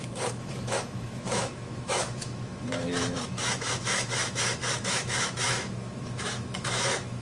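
Sanding block rubbed back and forth over the wooden edge of a model airplane fuselage in a run of short scratchy strokes, quickest in the middle, scuffing the wood so epoxy will grip.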